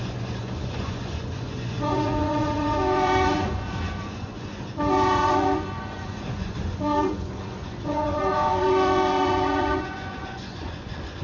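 Narrow-gauge tourist train's horn sounding four blasts, each a chord of several notes: a long one about two seconds in, a short one near five seconds, a very short toot near seven seconds, and a long one from about eight to ten seconds. The train's steady running rumble carries on underneath.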